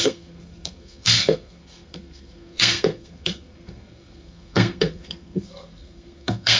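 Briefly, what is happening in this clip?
Kitchen knife chopping a bar of dark chocolate on a wooden cutting board.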